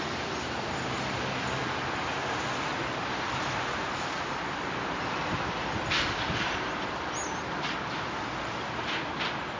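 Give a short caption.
Outdoor railway ambience of a steady engine rumble.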